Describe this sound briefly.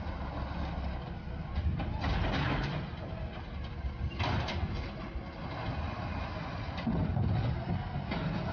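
Waste Management Amrep automated side-loader garbage truck: the diesel engine runs, revs up and back down as the truck pulls ahead. Several sharp bangs and clanks come from the lifting arm and the carts being tipped into the hopper.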